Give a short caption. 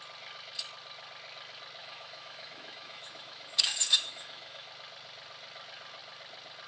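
An engine idling faintly and steadily.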